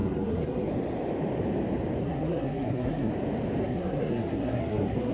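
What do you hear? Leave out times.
Ocean surf breaking on the beach, mixed with wind buffeting the microphone: a loud, steady low rumble.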